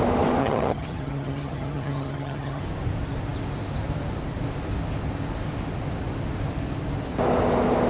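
Outdoor ambience with a steady rumble and a low hum. About half a second in it cuts to a quieter background where birds chirp in short, arching calls. Near the end it cuts back to the steady rumble and hum.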